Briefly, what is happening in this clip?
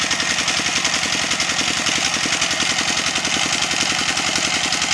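A stationary engine running steadily at an even, fast beat, driving a tube-well pump, with water gushing from the outlet pipe and splashing into the pool.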